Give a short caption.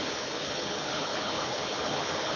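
Steady ventilation fan noise, an even rush of air with a faint steady hum under it, from an electric pizza oven in operation.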